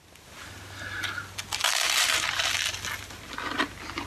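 Crinkling and crunching of snack bars being handled, unwrapped and bitten into: a few short crackly bursts, the loudest about two seconds in.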